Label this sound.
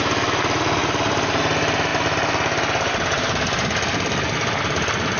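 motorcycle engine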